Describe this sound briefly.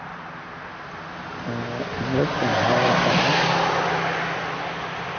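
Road traffic going by.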